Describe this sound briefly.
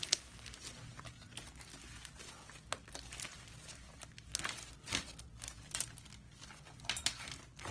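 Hands kneading, stretching and pressing a pink 'slime smoothie' (several slimes mixed together) studded with small foam beads: irregular sticky crackles and pops as the slime is folded and pulled apart.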